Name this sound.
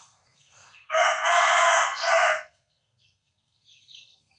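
rooster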